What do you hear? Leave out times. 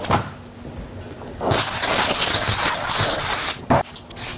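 A notched trowel scraping construction adhesive across a plywood panel, with rustling and scattered knocks as a large copper sheet and its substrate are handled. The sound comes in bursts.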